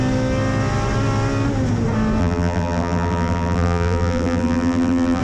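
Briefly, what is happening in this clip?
Mazda MX-5's BP05 1.8-litre four-cylinder with big cams, run hard on track and heard from inside the stripped cabin.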